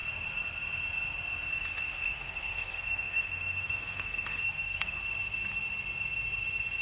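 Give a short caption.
Steady, high-pitched insect drone holding one pitch, over a low rumble.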